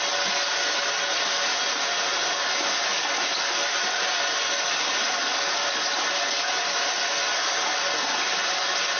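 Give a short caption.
Tap water running steadily into a bathroom sink as things are rinsed out.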